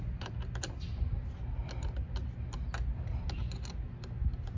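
Socket ratchet clicking in short runs of sharp metallic clicks, about one run a second, while a 10 mm bolt on the car battery's negative terminal is loosened.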